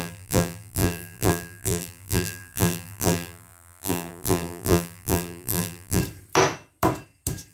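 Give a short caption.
Stone pestle pounding in a stone mortar, crushing a soft yellow ingredient to a mash.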